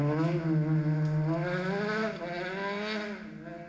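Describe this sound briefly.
Rally car approaching fast on a gravel stage, its engine revving hard and climbing in pitch as it gets louder. The pitch dips briefly, climbs again.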